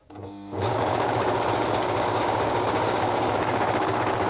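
Necchi OV234 overlocker starting up about a third of a second in, speeding up, then running steadily as it serges and trims the edge of a piece of fabric. This is a test seam with a newly replaced knife, and the stitching is back to normal.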